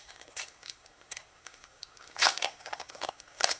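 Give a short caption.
Foil wrapper of a baseball-card pack being torn open and the cards slid out.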